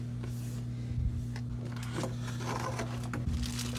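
Unboxing handling noise: a cardboard box and card being moved, then the keyboard lifted out in its plastic wrap, which crinkles and rustles with small clicks and knocks in the second half. A steady low hum runs underneath.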